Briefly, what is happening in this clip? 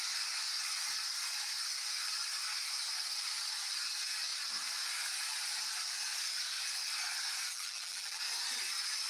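Steady hiss of compressed air at the nozzle of a plastering spray lance, atomising finish plaster onto a ceiling.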